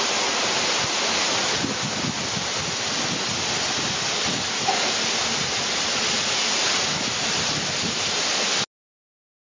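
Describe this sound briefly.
Hot oil in a brass kadai sizzling steadily as handfuls of pakoda batter deep-fry.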